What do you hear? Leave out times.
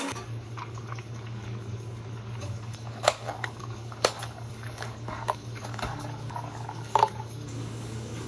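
Behind-the-counter cafe sounds: a steady hum from equipment, with sharp clicks and taps of clear plastic cups and dome lids being handled.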